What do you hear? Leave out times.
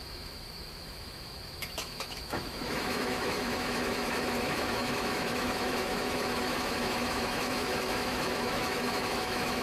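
Metal lathe with a quarter-inch carriage bolt held in its three-jaw chuck: a few clicks.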